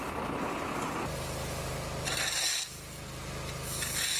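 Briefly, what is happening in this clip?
Emergency vehicles' engines idling with a steady low hum, with rasping scrapes of brooms sweeping crash debris across the asphalt. The sound breaks off abruptly a few times.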